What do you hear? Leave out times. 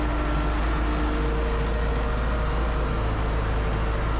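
UTB Universal 650 tractor's four-cylinder diesel running steadily and loudly under load, pulling a disc harrow, heard from inside the cab.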